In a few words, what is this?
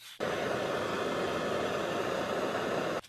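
propane torch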